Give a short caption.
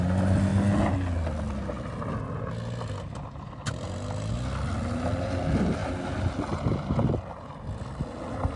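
Maruti 800's small three-cylinder petrol engine revving up and dropping back several times as the car is driven off-road. A dog barks a few times.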